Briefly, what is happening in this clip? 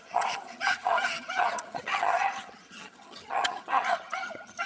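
A dog barking and yelping in quick, excited bursts while held on a lead before being let go after a coursing lure.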